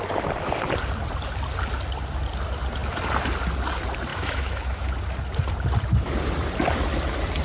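Outdoor shoreline ambience: a steady low wind rumble on the microphone over sea water washing on the rocks, with a couple of light knocks near the end.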